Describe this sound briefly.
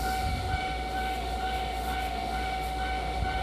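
Keio 5000 series electric train standing at the platform with a steady electrical whine and low hum.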